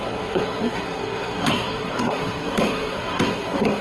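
About seven sharp, irregular taps and clicks of a small metal hand tool against the sign's hard face as blue painter's tape is pressed down and trimmed along its edge.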